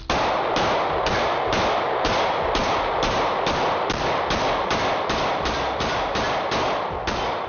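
A 9mm semi-automatic pistol fired in rapid, evenly paced shots, about twenty of them at roughly three a second, the report of each shot running into the next. The firing starts just after the opening and stops shortly before the end.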